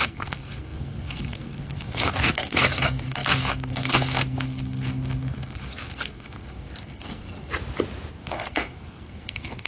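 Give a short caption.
Thin clear plastic tray crinkling and clicking in irregular bursts as fingers press glossy slime out of its wedge-shaped moulds, with sticky crackles as the slime peels away from the plastic.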